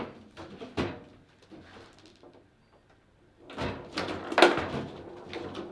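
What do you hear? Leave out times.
Foosball play.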